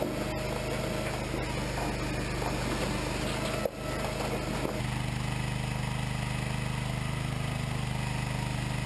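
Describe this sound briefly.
Regon R1 firewood processor working through logs: a steady engine hum under wood cracking and splintering.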